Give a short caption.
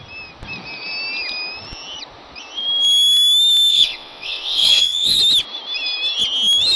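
Bald eagle eaglets begging for food: long series of short, high, thin whistled chirps and squeals, each rising and falling in pitch, over a steady background hiss.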